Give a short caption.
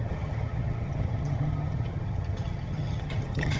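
A urethane cartridge being loaded into a caulking gun and handled.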